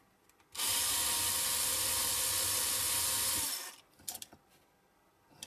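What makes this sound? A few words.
drill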